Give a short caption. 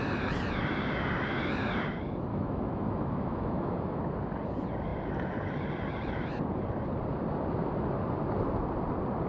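Whitewater rapids rushing steadily.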